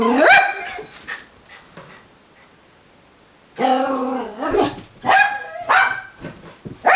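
Small dog barking at a window: a rising bark at the start, a pause of about two seconds, then a drawn-out, howling bark followed by a run of sharp barks, about one a second.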